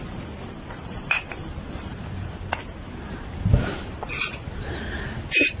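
A few light clinks of kitchenware being handled near small metal saucepans, the sharpest about a second in, with a soft rustle later on.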